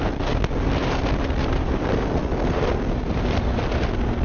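Heavy wind rush on an action-camera microphone on a moving Kawasaki Z900 motorcycle. The engine's steady note is faintly audible under the wind, easing slightly lower in pitch partway through.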